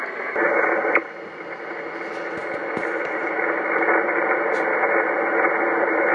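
Hiss of HF band noise from a ham radio transceiver's speaker on single sideband, between transmissions, with a louder stretch about half a second in.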